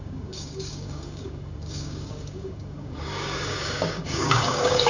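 C.V. Heljestrand straight razor scraping through lathered stubble in a few short strokes. About three seconds in, a water tap starts running and gets louder.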